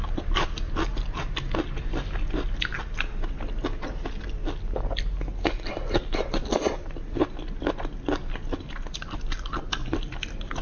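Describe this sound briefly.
Close-miked chewing and biting of soy-sauce-marinated shrimp, with many small wet mouth clicks throughout.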